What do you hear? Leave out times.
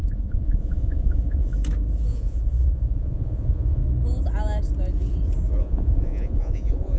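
Steady low road and engine rumble inside the cabin of a moving car, under a conversation.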